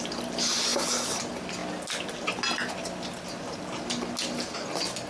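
People eating at a table: chewing and mouth sounds with forks and spoons clicking against plates. A brief noisy burst comes about half a second in, and a quick rattle of clicks near three seconds.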